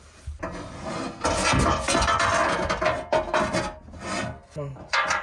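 Metal cargo rack being worked into place in a Jeep's cargo area: rubbing and scraping with short knocks, loudest just under two seconds in, then more broken scrapes.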